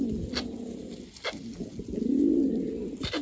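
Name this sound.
pigeon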